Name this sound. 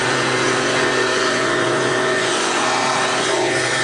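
leaf blower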